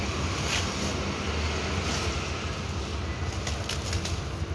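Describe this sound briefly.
Clear plastic stretch wrap crinkling and rustling in short crackles as hands handle a headlight wrapped in it, over a steady low hum.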